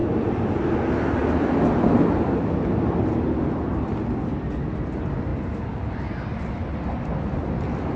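Street traffic noise: a vehicle passing, swelling to its loudest about one and a half seconds in, then settling into a steady rumble.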